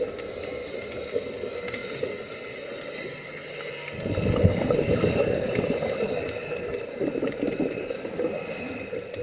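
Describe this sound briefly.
Scuba diver's breathing heard underwater.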